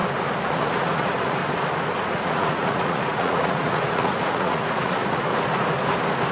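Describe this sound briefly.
Steady rain, an even hiss with no gaps.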